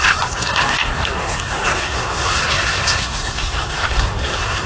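Water from a pre-pressurised hand-pump spray bottle spraying onto a car's painted bumper to rinse off sand and grit, trickling and dripping off, with a few light ticks in the first second.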